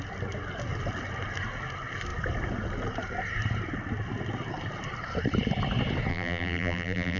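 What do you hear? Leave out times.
Underwater recording of scuba diving.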